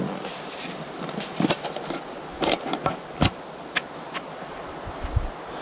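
A few light clicks and taps from a small metal tin being handled and turned in the hands, with one sharper click about three and a half seconds in, over a faint steady background hiss.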